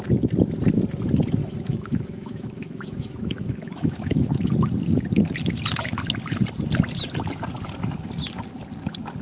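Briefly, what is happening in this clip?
Many catfish thrashing in shallow muddy water, a dense patter of wet slaps and splashes.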